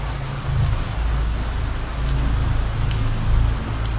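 Steady rain falling, an even hiss with scattered faint drop ticks over a low rumble.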